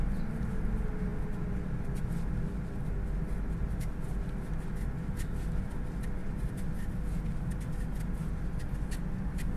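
Small crisp ticks and scrapes of a knife blade shaving a thin continuous sheet off a daikon radish (katsuramuki peeling), scattered irregularly over a steady low hum.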